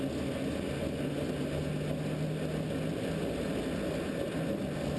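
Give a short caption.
Rental go-kart motor heard from on board the kart. It runs at a low steady pitch.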